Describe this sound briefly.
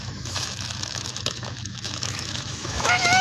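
Clear plastic bag crinkling and rustling as hands handle it.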